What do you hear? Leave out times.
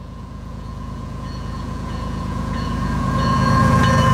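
Canadian Pacific freight train passing.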